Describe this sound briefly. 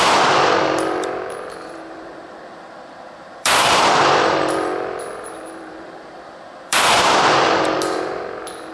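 Colt Combat Commander 1911 pistol fired slowly and deliberately in an indoor range.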